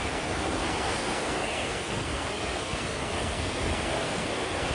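Ocean surf breaking and washing up a sandy beach: a steady rushing hiss of waves.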